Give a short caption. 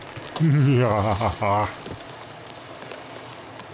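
Potassium permanganate reacting with polyethylene glycol brake fluid: a steady fizzing hiss with faint scattered crackles as the smoking mixture ignites and burns.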